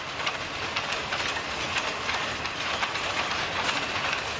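Freight train's log-loaded bulkhead flatcars rolling past: steady wheel-on-rail noise with a quick, uneven run of clicks and clanks as the wheels cross rail joints.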